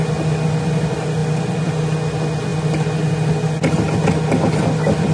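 Steady low machine hum, with a few light clicks and taps from hands working the electrical wiring at a junction box.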